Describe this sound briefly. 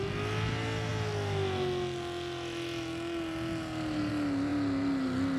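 A Ford pickup's engine running flat out as it pulls a weight-transfer sled down a dirt track.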